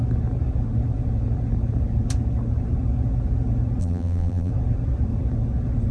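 Steady low road and engine rumble inside a moving car's cabin, with two faint sharp ticks about one and a half and three and a half seconds in.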